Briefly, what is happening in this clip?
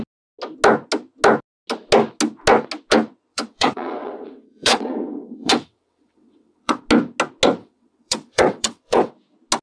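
Small magnetic balls clicking and snapping together as sheets of them are pressed onto a magnet-ball model: sharp, irregular clicks.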